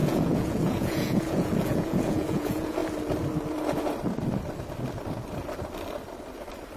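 Riding noise from an e-bike on a cobbled street: wind buffeting the microphone and tyre rumble over the cobbles. A steady hum runs under it and fades out a little past halfway.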